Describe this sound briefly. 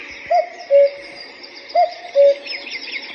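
Roffie N600 sound machine's speaker playing a recorded nature track.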